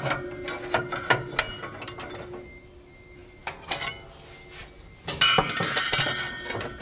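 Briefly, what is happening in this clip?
Steel cutting knives of a Claas Variant 380 RotoCut baler clinking and scraping against the metal knife bed and rotor as they are slotted in by hand. The clinks come in several bouts, with a brief metallic ringing now and then.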